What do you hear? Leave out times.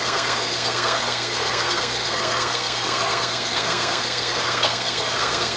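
Milling machine form-cutting teeth along a shaft of tough chrome hydraulic rod under flood coolant.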